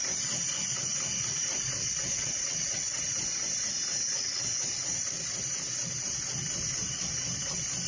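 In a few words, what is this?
sewing machine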